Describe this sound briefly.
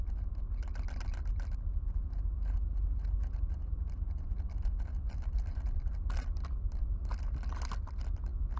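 Car driving, heard from the dashboard inside the cabin.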